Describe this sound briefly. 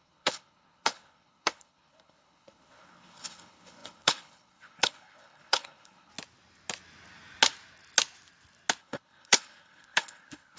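Firewood being chopped.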